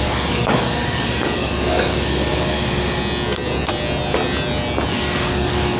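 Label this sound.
hum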